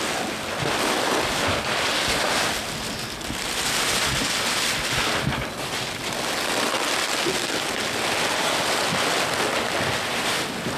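Plastic bags rustling and crinkling in irregular swells as they are handled and brushed against on a carpeted floor, with a single knock about halfway through.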